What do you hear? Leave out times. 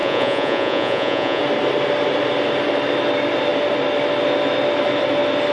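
New Holland TD100D tractor's diesel engine running steadily under way at road speed, heard from inside the cab: an even drone with a steady whine held at one pitch.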